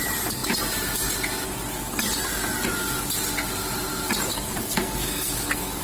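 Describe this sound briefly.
Aluminium foil container press line running continuously: dense metallic clatter of the press and foil containers over a steady machine hum.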